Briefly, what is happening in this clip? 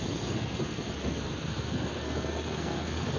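Wind buffeting the microphone over a steady rumble of highway traffic.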